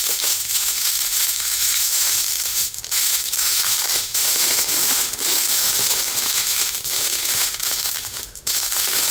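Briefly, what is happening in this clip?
Plastic packaging crinkling and tearing as a die-cast model part is unwrapped by hand.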